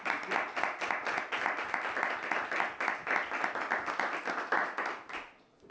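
Small audience applauding, a dense patter of hand claps that dies away about five and a half seconds in, with a few last scattered claps.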